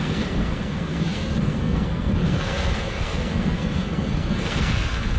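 Heavy wind buffeting the microphone, a steady low rumble with a rushing hiss that swells and eases several times.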